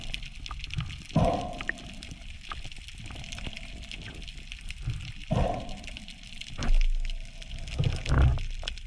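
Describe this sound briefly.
Water gurgling and sloshing around an underwater camera.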